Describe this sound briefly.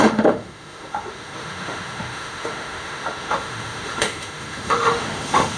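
Round chainsaw file rasping back and forth across forged steel, cutting small grooves into the corners of the piece.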